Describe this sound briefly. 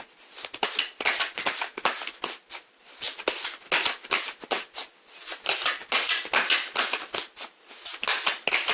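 A deck of tarot cards being shuffled by hand.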